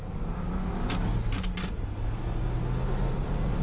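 2021 Ford Bronco's engine running steadily under way on a rough dirt trail, heard from inside the cabin with a low rumble of the tyres and body. A few short sharp clicks come between one and two seconds in.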